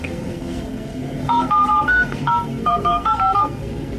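Mobile phone keypad tones: about ten quick touch-tone beeps, each two notes sounded together, as a phone number is dialled, starting about one and a half seconds in.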